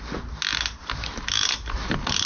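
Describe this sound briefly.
Socket ratchet clicking in short, uneven runs of strokes as a battery terminal bolt is tightened down.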